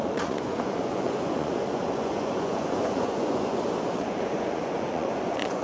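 Steady rushing of a mountain stream over rocks, an even hiss, with a couple of short faint clicks about half a second in and near the end.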